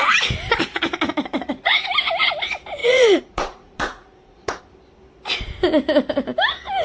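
A young woman laughing hard in long bursts of quick repeated pulses, with a pause in the middle broken by a few short sharp knocks, then laughing again.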